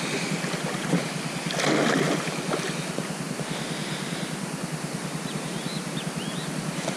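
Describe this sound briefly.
Steady low rumble of wind and water noise aboard a small boat.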